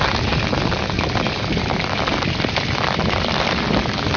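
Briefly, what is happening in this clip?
Steady heavy rain pattering on a wet track and the trees, a dense hiss of drops. Gusts of wind rumble low on the microphone now and then.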